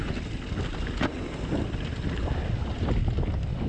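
Wind buffeting the microphone and tyres rolling on a dirt trail as a mountain bike rides downhill at speed, with a couple of sharp knocks near the start and about a second in.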